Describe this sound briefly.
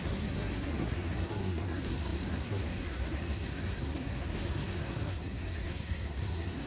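Freight train's hopper and gondola cars rolling past close by: a steady, loud rumble of steel wheels on rail, with scattered clicks from the wheels and rail joints.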